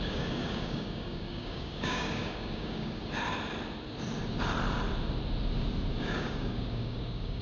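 A man laughing: several breathy bursts of laughter, each a fraction of a second long, spread over the few seconds.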